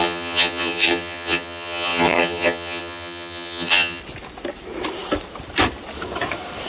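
A pen gate's latch and wire mesh being closed and fastened by hand: about eight separate sharp clicks and knocks at irregular spacing, the loudest about three and a half seconds in.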